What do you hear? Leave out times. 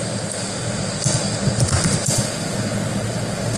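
A handful of faint keystrokes on a computer keyboard, irregularly spaced, as a word is typed.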